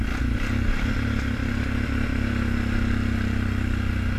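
Engine of a 2002 Honda Foreman 450 ATV, a single-cylinder four-stroke, running steadily as the quad rolls downhill through snow without brakes, with some rattling.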